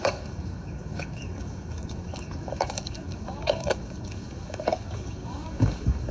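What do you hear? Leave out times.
A pit bull chewing and licking a piece of raw meat on bone.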